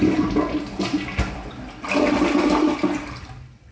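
A 2022 Glacier Bay dual-flush toilet flushing: water rushes into and swirls down the bowl. It starts suddenly, surges again about two seconds in, then fades out near the end.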